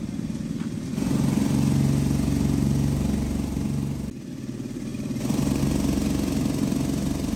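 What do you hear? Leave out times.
Pneumatic airleg (jackleg) rock drill running with a loud, steady mechanical clatter.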